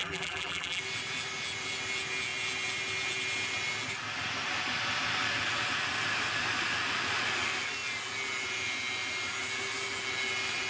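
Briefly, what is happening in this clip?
Angle grinder with a thin cutting disc cutting into rusty steel: a steady high whine over harsh grinding noise.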